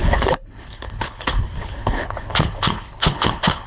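A burst of noise that cuts off abruptly about half a second in, then a series of sharp, irregularly spaced clicks, about nine in three seconds.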